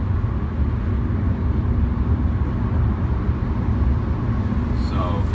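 Steady road and tyre rumble with engine drone inside the cabin of a 2017 Toyota Corolla cruising at highway speed.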